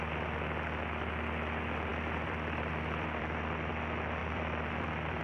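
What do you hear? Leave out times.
Cessna 152's four-cylinder Lycoming engine and propeller droning steadily in flight, heard inside the cabin, with an even hiss over the low hum.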